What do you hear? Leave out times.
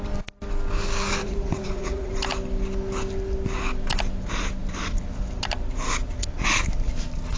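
Graphite pencil scratching across paper in many short, irregular strokes while sketching straight construction lines, over a low steady hum.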